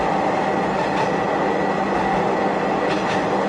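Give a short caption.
Shigaraki Kohgen Railway SKR500 diesel railcar running along the line, heard from inside the car.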